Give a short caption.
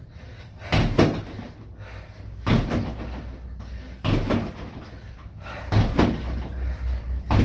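Punches and kicks landing on a freestanding BOB (Body Opponent Bag) training dummy.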